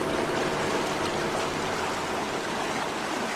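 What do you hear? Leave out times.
Steady rushing noise like running water, with faint held tones fading out underneath.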